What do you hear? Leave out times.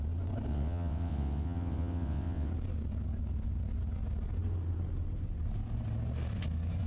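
A vehicle engine running loud with a deep low note, revving up and settling back.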